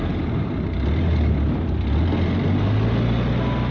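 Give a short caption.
Polaris Ranger UTV engine running as the vehicle drives off.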